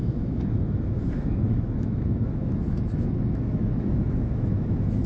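Steady low rumble of cabin noise inside an Airbus A330-300 in flight, from the engines and the air streaming past the fuselage, heard from a window seat on the descent.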